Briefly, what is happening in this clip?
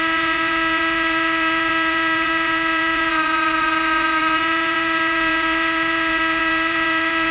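Model airplane's motor and propeller running at full throttle, a steady high-pitched whine heard from a camera mounted on the plane.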